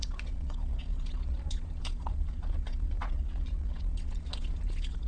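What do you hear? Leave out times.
A person chewing mutton curry and rice eaten by hand, with a scatter of short wet mouth clicks and smacks, over a steady low hum.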